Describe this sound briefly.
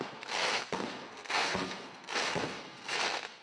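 Consumer fireworks battery (cake) firing.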